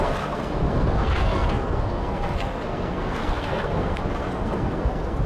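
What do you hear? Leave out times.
Wind blowing on the microphone over small waves lapping and washing on a shallow sandy shore, a steady noisy wash.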